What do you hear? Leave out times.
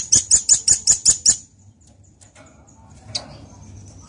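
Velvet-fronted nuthatch calling.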